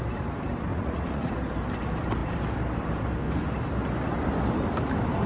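Steady low rumble and hiss of outdoor background noise, with a few faint clicks.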